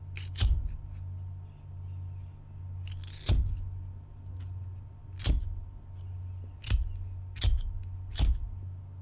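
A disposable plastic lighter being clicked: six sharp ignition clicks at irregular intervals, the last three coming quickly one after another.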